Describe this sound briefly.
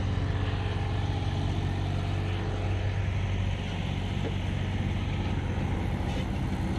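Swaraj tractor diesel engines running steadily.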